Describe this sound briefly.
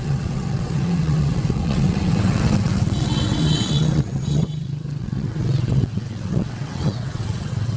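Steady low rumble of passing motor vehicles with faint voices.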